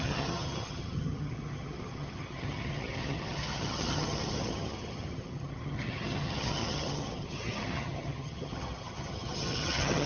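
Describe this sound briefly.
Small waves breaking and washing up a sandy beach.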